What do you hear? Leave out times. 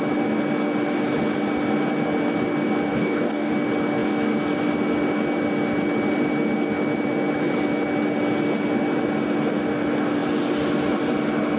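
XCX-1600 CNC contour foam-cutting machine running while its wire cuts a wavy profile into a block of mattress foam: a steady mechanical hum with a strong low tone and a thin high whine above it. A few brief hissy swishes come and go.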